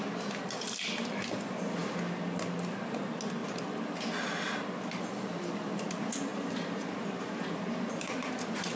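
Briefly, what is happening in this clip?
Scattered small clicks, taps and scrapes of a thin plastic pry card working under a swollen iPhone 5 battery and prising it out of the phone's case.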